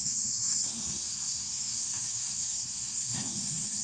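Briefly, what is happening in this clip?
Steady high-pitched chorus of forest insects.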